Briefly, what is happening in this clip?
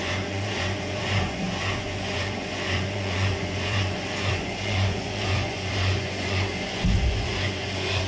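Indesit WIUN82 front-loading washing machine in its spin cycle.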